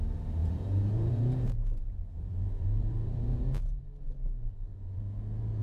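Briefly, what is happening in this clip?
Dacia Duster's 1.5-litre 110 hp diesel engine, heard inside the cabin, accelerating hard through the gears to about 100 km/h. The revs rise in each gear and fall back at several brief gear changes.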